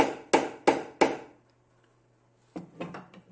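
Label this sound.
hammer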